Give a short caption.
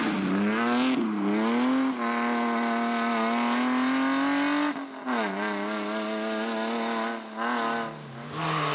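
Rally cars' engines revving hard as they pass one after another on a stage, their pitch rising through each gear and dropping sharply at each lift or gear change.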